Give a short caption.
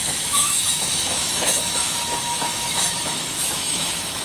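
Loaded coal hopper cars rolling past on steel wheels: a steady rumble with high-pitched wheel squeal throughout and occasional clacks over rail joints.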